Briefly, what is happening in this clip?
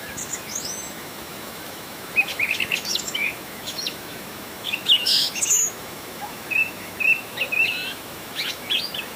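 Small songbirds chirping and trilling in quick high phrases, with short pauses between them: a birdsong ambience track.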